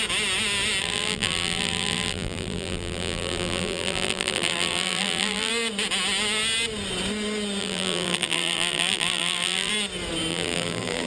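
KZ2 shifter kart's 125cc two-stroke single-cylinder engine running hard, its pitch rising and falling through the corners, then winding steadily down in the last few seconds as the kart slows.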